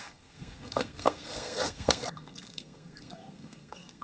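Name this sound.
ladle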